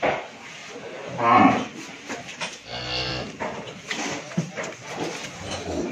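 Cattle mooing in a shed: two calls, a louder one about a second in and a shorter one about two and a half seconds in.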